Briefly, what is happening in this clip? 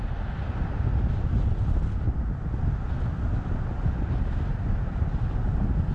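A car driving along a road, heard from inside the cabin: a steady low rumble of tyres and engine with no breaks.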